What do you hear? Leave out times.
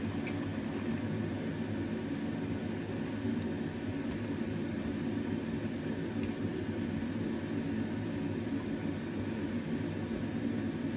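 Steady mechanical whir and hum that runs without a break, with a few faint clicks from a plastic spatula stirring a pot of coconut-milk vegetable stew.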